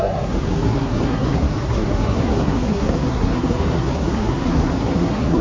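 Fast, shallow river rushing over rocks and riffles: a steady wash of water noise. A steady hum of several tones comes in about a second before the end.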